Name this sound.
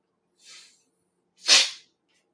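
breathing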